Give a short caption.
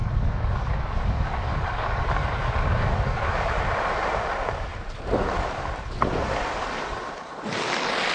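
Wind buffeting the microphone of a skier's camera during a downhill run.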